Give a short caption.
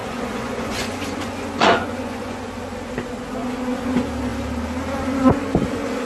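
A cluster of honeybees humming in a steady drone close up, with a few sharp knocks.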